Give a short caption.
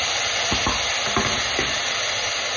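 Chopped garlic and chili sizzling in hot oil in a frying pan.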